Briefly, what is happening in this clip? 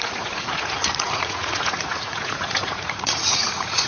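Bottle gourd and fish curry boiling hard in an uncovered wok, a steady bubbling with scattered small pops.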